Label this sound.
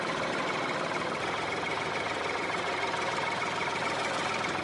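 engine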